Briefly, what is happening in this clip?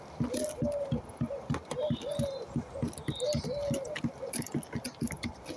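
Domestic pigeons pecking wheat grain off a board: many quick, irregular clicking taps of beaks on grain and wood.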